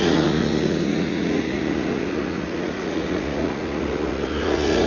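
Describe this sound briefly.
Motor vehicle engines passing.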